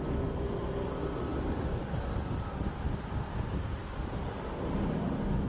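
Diesel engine idling steadily, a continuous low rumble.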